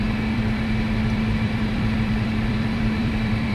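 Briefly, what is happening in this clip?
Glassblowing bench torch burning with a steady hiss over a constant low hum.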